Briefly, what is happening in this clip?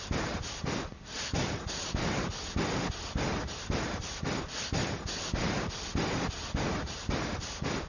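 A cat's heavy breathing, sped up to three and a half times normal speed.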